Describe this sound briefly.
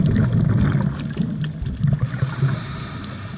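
Scuba diver breathing through a regulator underwater.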